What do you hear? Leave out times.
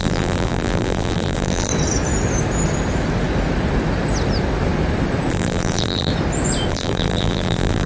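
Steady rush of river water flowing over a stony bed, with short high bird chirps scattered over it.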